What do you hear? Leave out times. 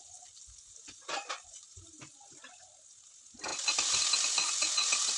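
Chopped onions and cumin frying in a little oil in a stainless-steel pressure cooker pan, stirred with a metal spoon.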